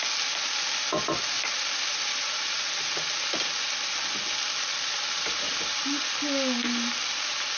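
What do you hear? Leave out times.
Vegetables sizzling steadily in a frying pan.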